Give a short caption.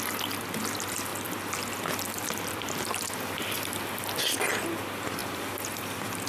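Close-up eating sounds from a hand-eaten rice meal: soft chewing and mouth noises, with scattered small clicks and wet squishes of fingers mixing rice and curry.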